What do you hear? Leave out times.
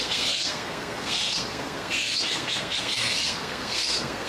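Azure-winged magpie fledglings begging for food.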